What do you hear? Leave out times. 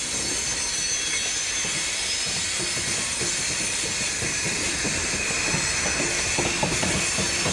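Diesel-hauled freight train passing close by: locomotives running and a string of covered hopper cars rolling over the rails, with a high steady wheel squeal.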